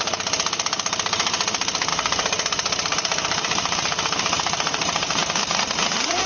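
Power impact wrench hammering rapidly and steadily for about seven seconds, working a seized exhaust-manifold nut on a burnt bolt loose; it stops just before the end.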